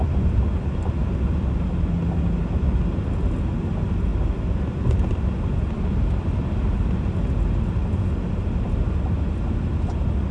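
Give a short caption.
Steady road and engine rumble inside a car cruising at highway speed.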